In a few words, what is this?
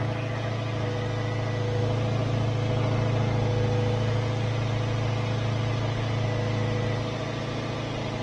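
car engine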